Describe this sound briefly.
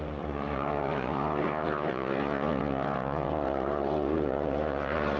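Noorduyn Harvard IIB's Pratt & Whitney R-1340 Wasp radial engine and propeller at full takeoff power, as the trainer runs along the grass and lifts off.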